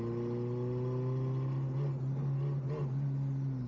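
Turbocharged Honda K24 four-cylinder engine in a Subaru Impreza running loud under load, its pitch rising slowly as the car picks up speed, holding, then dropping near the end.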